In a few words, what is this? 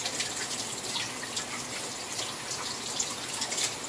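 boiling sauce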